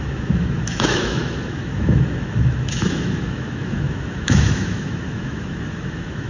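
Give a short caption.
Sharp slaps and snaps from a changquan wushu performer's kicks and strikes, about half a dozen spread out, each ringing briefly off the hall's walls, with dull thuds of footfalls and landings on the mat between them, over steady room noise.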